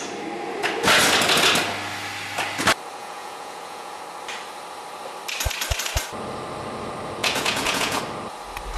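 Pneumatic upholstery staple gun firing in quick runs of shots into a wooden sofa frame, fixing the fabric cover, with rustling of the cloth as it is handled.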